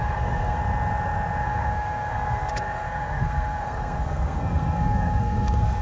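Wind rumbling on the microphone, with a steady high-pitched whine underneath and one faint tick about three seconds in.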